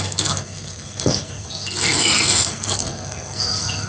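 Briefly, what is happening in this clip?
A few faint bird chirps over quiet outdoor background.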